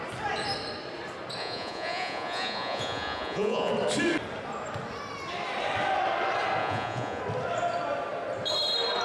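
Basketball game sound on a hardwood gym floor: the ball bouncing, sneakers squeaking and voices of players and spectators in a large hall, with a loud shout about three and a half seconds in.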